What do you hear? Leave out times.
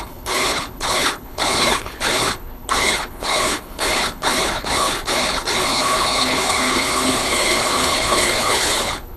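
Drill driver spinning an RCBS three-way cutter on the neck of a 7.62x39 brass case, trimming the inside and outside of the neck at once.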